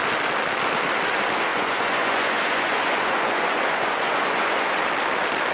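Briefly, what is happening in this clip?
A long string of Chinese firecrackers going off nonstop in a dense, rapid crackle of small bangs.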